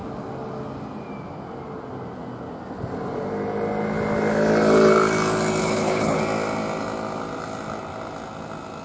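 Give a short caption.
Road traffic: two motor vehicles pass.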